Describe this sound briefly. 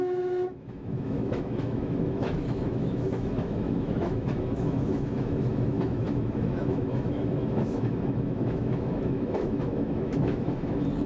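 Class 101 diesel multiple unit's two-tone horn sounded from the cab.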